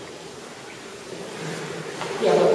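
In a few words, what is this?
voices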